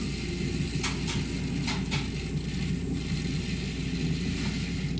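Potter's wheel running with a steady low hum while a rib is held against the spinning wet clay of a thrown pot, with a few faint scrapes about a second and one and a half seconds in.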